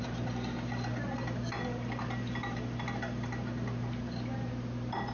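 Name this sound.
whisk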